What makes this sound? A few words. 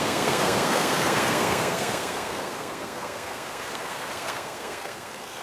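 water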